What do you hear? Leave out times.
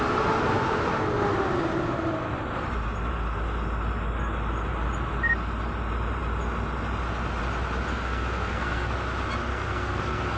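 Bus engine and road noise heard from inside the moving bus's cabin.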